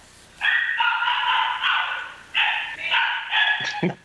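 A dog howling: one long high cry and then several shorter ones, louder than the voices around it.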